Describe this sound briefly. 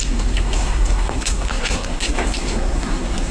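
Two people chewing and biting fried chicken and egg chowmein close to a table microphone.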